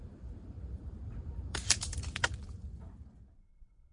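Wind rumbling on the microphone, dropping away near the end, with a quick run of about five sharp clicks about two seconds in.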